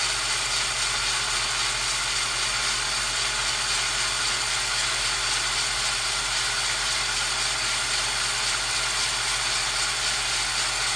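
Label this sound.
background hum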